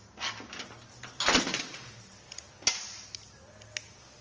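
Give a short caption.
Handling noise from work on a car power-seat frame.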